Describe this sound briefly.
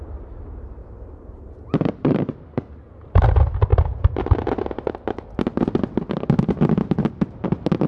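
Fireworks display.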